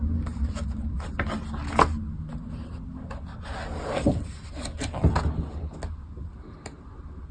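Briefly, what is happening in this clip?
Pages of a hardcover comic album being flipped by hand: paper rustling, with sharp page flaps and snaps.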